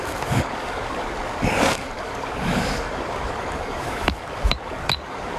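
Shallow river running over stones with a steady hiss, and from about two-thirds of the way in, several sharp clicks of stone knocking on stone.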